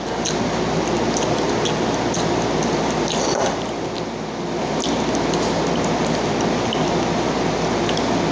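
A person eating by hand and chewing, with small clicks and ticks of fingers and food on a plate over steady background noise. One sharp knock, the loudest sound, comes about three seconds in.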